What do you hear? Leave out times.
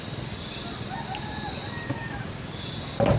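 Hammer striking a steel chisel cut into a thick wooden slab.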